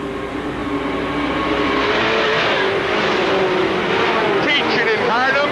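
A pack of full-fendered dirt-track stock cars racing under power, their engines growing steadily louder as the cars close in and pass by.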